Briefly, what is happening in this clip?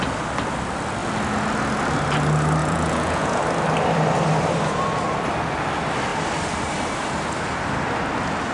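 City street traffic noise: a steady wash of cars and engines driving through an intersection.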